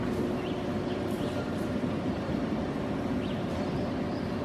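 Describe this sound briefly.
Aerial cable car cabin gliding into its station, with the haul machinery giving a steady rumble and a faint hum.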